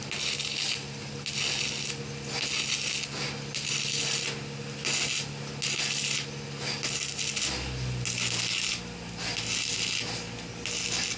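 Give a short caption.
Stick (arc) welding on a steel engine crossmember: the electrode arc crackles and sizzles in short bursts, striking and breaking off again and again, over a steady low hum.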